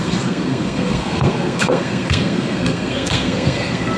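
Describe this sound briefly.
Eating with a metal spoon: scattered short clicks and scrapes of the spoon against plastic food containers of rice, with chewing, over a steady low hum.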